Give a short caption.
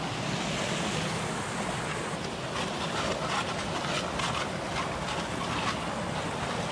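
Small mountain waterfall rushing steadily over rocks.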